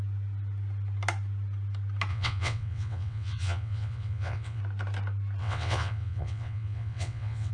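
Clear plastic packaging handled by hand, giving irregular sharp clicks and crackles as the box is turned and the compound jars inside are shifted. A steady low hum runs underneath throughout.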